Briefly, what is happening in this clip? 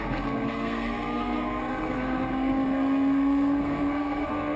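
Race car engine at full throttle, heard from inside the cockpit over heavy wind and road noise. Its pitch climbs slowly through a long pull.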